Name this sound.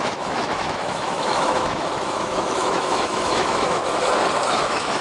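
snowplow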